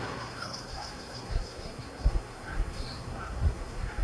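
A bird giving a rapid trill of high chirps for about two seconds, with a few scattered chirps after it. Low thuds of wind buffeting the microphone come several times and are the loudest sounds.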